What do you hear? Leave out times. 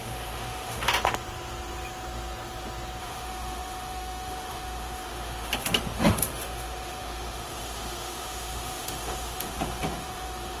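Steady hum of a small USB-powered fan running, with a few light knocks from the plastic grid lid and PVC pipe frame of the hutch being handled.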